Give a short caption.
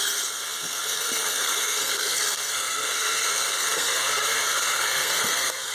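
Chopped vegetables sizzling in hot oil and mustard seeds in a pressure cooker: a steady hiss.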